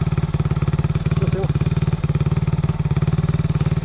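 Enduro motorcycle engine idling close by, a steady fast pulsing beat that holds even throughout.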